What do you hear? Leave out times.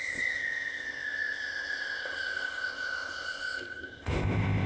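Firework whistle.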